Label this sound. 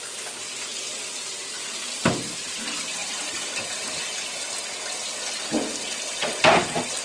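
faucet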